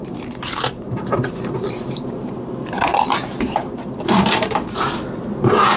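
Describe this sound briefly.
Cardboard blaster box and foil trading-card packs being handled: scattered short crinkles, rustles and light taps as the packs are pulled from the box and set down on the desk.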